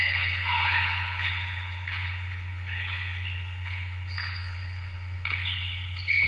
Muhlenberg College Hillel, West Chew Street, Allentown, PA, USA - Basketball Practice